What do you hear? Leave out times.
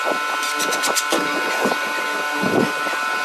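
Light clicks and knocks of hand work on a pine board as small screws are set into metal butt hinges, over a steady hum.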